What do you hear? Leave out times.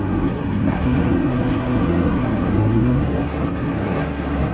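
Case 1845C skid steer's four-cylinder diesel engine running as the machine drives and works.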